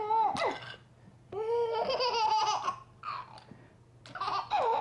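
A baby laughing in high-pitched squealing bursts, about four of them, with short quiet gaps between.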